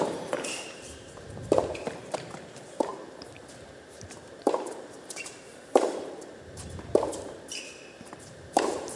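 Tennis ball struck back and forth in a rally: sharp racket hits about every one and a half seconds, each ringing briefly in the indoor hall, with a few short squeaks between them.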